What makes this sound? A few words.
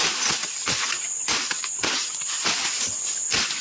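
chopping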